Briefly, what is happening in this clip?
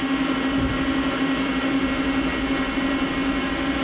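Mori Seiki SL-403CMC CNC turning center running with a steady machine hum while the turret carriage traverses the Z axis to tow the tailstock.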